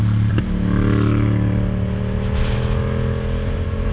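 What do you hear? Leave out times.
Yamaha MT-07's parallel-twin engine with an Akrapovic titanium exhaust, pulling in fourth gear: its note eases and picks up again.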